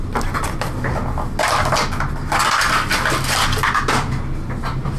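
Trading cards and their packaging being handled on a counter: a few short bouts of crinkling and rustling with light clicks, over a low steady hum.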